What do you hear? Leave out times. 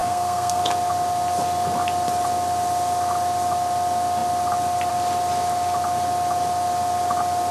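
A steady high-pitched hum, one unchanging tone, with a few faint clicks and knocks scattered through.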